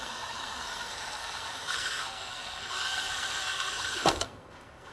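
Cordless drill drilling out a spinning pop rivet through painter's tape. The motor note steps up in pitch partway through. A sharp knock comes about four seconds in, and then the drilling stops.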